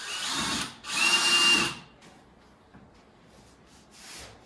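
Cordless drill on its lowest torque setting driving screws into pre-drilled melamine panels: two short runs of about a second each, the second louder with a steady whine. The screws are run in close but not fully seated.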